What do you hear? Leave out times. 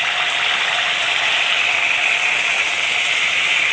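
Rice-flour and coconut pitha batter sizzling steadily in hot oil in a wok, starting suddenly as the batter is ladled in, after two light clicks.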